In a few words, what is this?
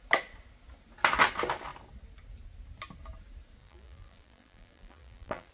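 hand tool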